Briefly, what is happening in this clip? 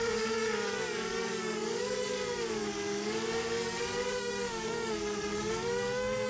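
FPV quadcopter's motors and propellers whining loudly, the pitch wavering up and down as the throttle changes.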